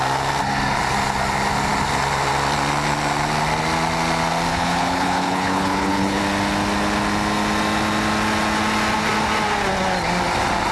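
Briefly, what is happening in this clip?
Swissauto 250 twin-cylinder two-stroke kart engine running at full load, heard from on board.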